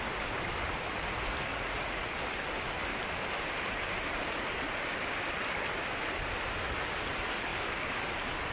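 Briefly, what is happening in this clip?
Muddy floodwater rushing down a swollen river in spate, a steady rushing of water.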